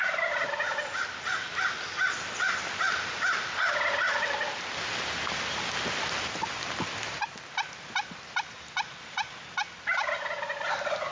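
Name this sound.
turkey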